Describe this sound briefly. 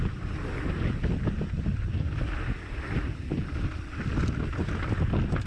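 Wind buffeting the microphone: a loud, uneven rumbling that rises and falls throughout.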